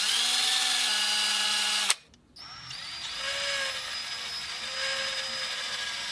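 DeWalt 18-volt cordless drill running in two spells. First comes a loud burst of about two seconds, with its bit in the plastic back plate of the wall mount. After a brief pause comes a longer, quieter run of about five seconds, driving a screw through the mount into the wall.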